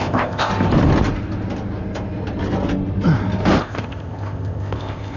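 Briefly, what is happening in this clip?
Scrap metal being unloaded by hand and dropped onto a pile: irregular clanks, knocks and rattles of sheet metal and wire shelving, over the steady hum of an idling engine.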